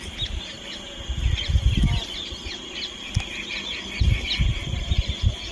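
Small birds chirping outdoors: many short, quick, falling chirps over a steady high-pitched insect drone, with bursts of low rumble at times.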